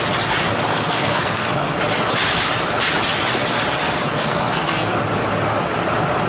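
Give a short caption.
Diesel engine and hydraulics of a Liebherr 904 wheeled material handler working a scrap grapple, a steady running drone. A few sharp clanks of scrap metal break through.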